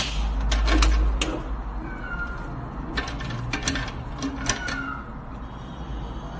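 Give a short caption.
A wire cage rattling and clicking as a kitten leans and paws against its bars, in two bursts of quick clicks and knocks, with a few faint short squeaks.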